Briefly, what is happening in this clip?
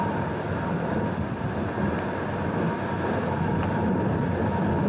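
Steady road and engine noise heard from inside a moving car's cabin: an even rumble of tyres and engine at cruising speed.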